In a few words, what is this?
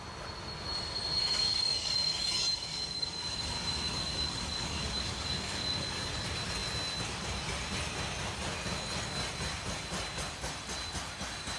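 freight train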